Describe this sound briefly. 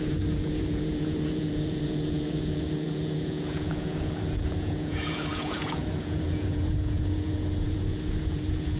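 A steady low hum that holds one pitch throughout.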